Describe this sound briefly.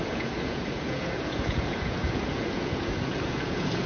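Steady running and trickling water from an indoor koi pond's fountain, with a few faint knocks.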